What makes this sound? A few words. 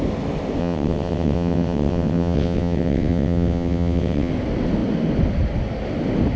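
stream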